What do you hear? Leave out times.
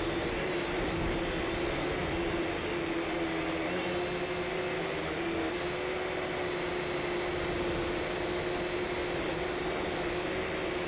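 Syma X5SC quadcopter's motors and propellers whining in flight, heard close up through its onboard camera. The loud, steady whine drifts slightly up and down in pitch as the throttle changes.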